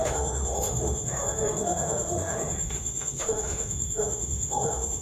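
Cricket chirping in a steady, fast-pulsing high trill, with faint muffled sounds lower down.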